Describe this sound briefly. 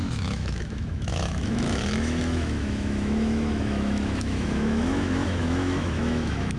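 ATV engine running continuously, its revs rising and falling again and again.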